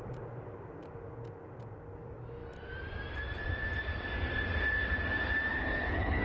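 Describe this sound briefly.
Jet airliner engines.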